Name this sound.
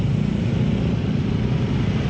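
motorcycle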